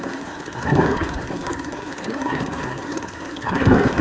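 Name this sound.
fishing reel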